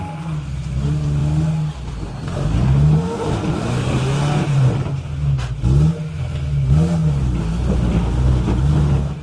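Toyota Tacoma's 3RZ four-cylinder engine revving up and down again and again under load as the truck crawls over a rocky waterfall ledge, with a single knock about five and a half seconds in.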